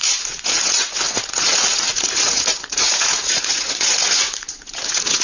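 Clear plastic bag crinkling in irregular bursts as hands pull at it and work it open around a folded fabric flag.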